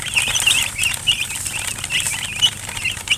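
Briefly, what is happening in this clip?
A flock of domestic chicks peeping continuously, a dense overlapping chorus of short high-pitched chirps.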